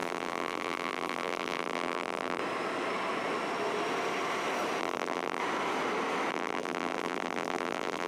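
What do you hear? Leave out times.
Pullman-Standard R46 subway train pulling out of an underground station past the platform, its steel wheels running on the rails with a steady din.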